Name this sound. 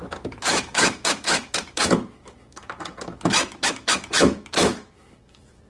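power drill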